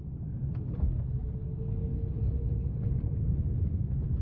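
Steady low rumble inside a jet airliner's cabin as the plane rolls along the runway, with a few faint clicks and rattles.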